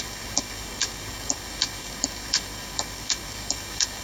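Small tactile pushbutton on a breadboard being pressed over and over, giving a faint series of sharp clicks, about two or three a second.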